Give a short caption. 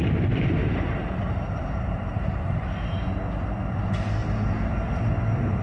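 Approaching freight train led by a Union Pacific SD70ACe diesel locomotive.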